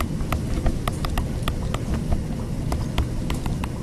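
A stylus tapping and clicking on a tablet screen while handwriting, a quick irregular run of sharp ticks, about three or four a second.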